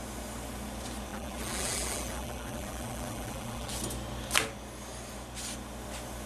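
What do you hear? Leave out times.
Gas stove burner running with a steady hiss and low hum while a flour tortilla warms directly on its grate.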